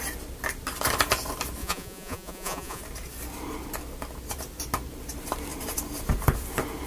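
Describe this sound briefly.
Small wooden model-kit parts being handled and fitted together by hand, making scattered light clicks, taps and scrapes.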